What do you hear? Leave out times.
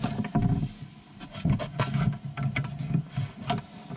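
Irregular clicks and knocks of one-handed trigger bar clamps being set and squeezed onto a glued bracket inside a plywood box, with hands handling the clamps against the wood.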